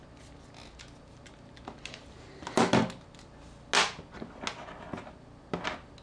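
Scattered clicks and knocks of a mobile phone's casing, parts and a small tool being handled and set down on a tabletop as the phone is put back together. The two loudest knocks come about two and a half and four seconds in.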